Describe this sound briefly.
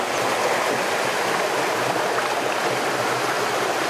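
A shallow rocky stream running over stones and small cascades: a steady, loud rush of water.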